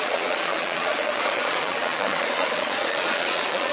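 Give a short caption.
O-gauge model trains running on three-rail metal track: a steady rolling rush of wheels and motors with a faint hum.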